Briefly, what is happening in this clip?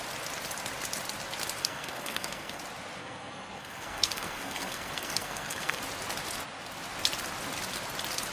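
Rain falling on the canal water: a steady hiss dotted with many sharp ticks of single drops.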